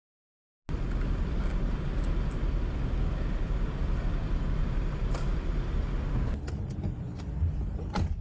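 Silence for about a second, then a steady low rumble of idling vehicles and street traffic with scattered small clicks. A single sharp knock, the loudest sound, comes about eight seconds in.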